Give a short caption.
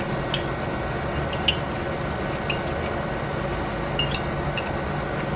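Metal cutlery clinking against a small drinking glass several times at uneven intervals.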